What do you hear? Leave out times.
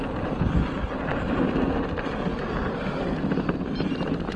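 Orbea Rallon mountain bike rolling along a dirt track: a steady rush of wind on the camera microphone mixed with tyre rumble and small rattles of the bike.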